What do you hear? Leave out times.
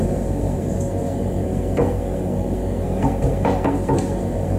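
Steady low room hum with a few scattered soft knocks and thumps.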